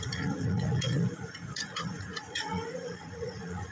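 Metal spoon clinking against a glass bowl while yogurt and korma masala are stirred together: a few sharp, irregular clicks over a low hum that is strongest in the first second.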